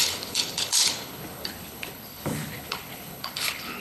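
A few sharp clicks and light knocks from a rapid-fire sport pistol being handled on the shooting bench: four quick clicks in the first second, then a soft knock about two and a half seconds in and some faint ticks.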